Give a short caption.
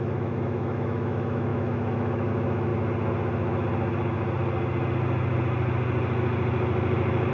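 De Havilland Canada Beaver floatplane's engine and propeller droning steadily as it flies in low for a landing on the water, growing gradually louder as it comes closer.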